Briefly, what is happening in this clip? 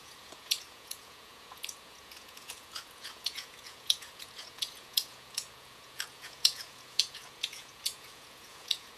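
Close-miked chewing of young green tamarind pods.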